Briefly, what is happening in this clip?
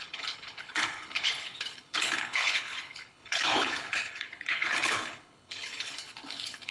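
Eggshells and a steel mixer-grinder jar clinking and knocking as the shells are dropped in and the jar is handled.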